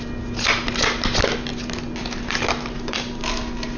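Tarot cards being handled and shuffled: a few sharp snaps of the cards in the first second and a half, then lighter flicks and rustling.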